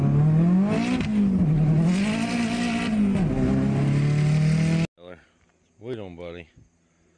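Car engine heard from inside the cabin while driving, its pitch rising and falling as it accelerates and eases off. It cuts off abruptly about five seconds in, followed by a few brief voice sounds.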